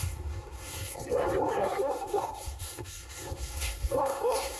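Hand brush scrubbing the side of a pickup truck in repeated quick strokes, with two short wavering whining calls about one and a half and four and a half seconds in.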